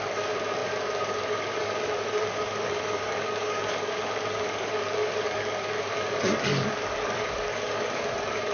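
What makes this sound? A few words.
film projector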